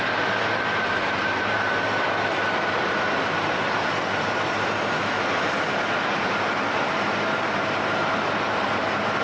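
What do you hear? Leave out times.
Four-engine jet airliner's engines running, a steady loud rush of jet noise with a faint whine that slowly falls in pitch.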